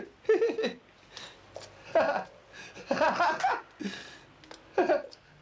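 A young man laughing in about six loud, broken bursts spread over several seconds.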